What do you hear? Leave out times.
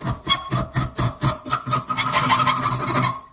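Hand file rasping over a small steel lock-back knife part held in a bench vise. A few slow, separate strokes come first.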